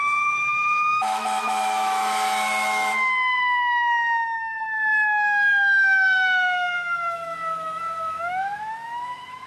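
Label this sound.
siren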